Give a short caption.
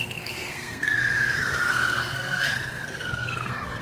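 Redcat Volcano EPX electric RC monster truck driving, its motor and drivetrain whining and gliding up and down in pitch with the throttle.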